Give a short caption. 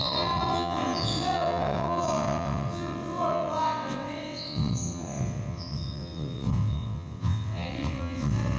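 Basketball bouncing on a hardwood gym floor, with scattered impacts and indistinct voices echoing in a large hall.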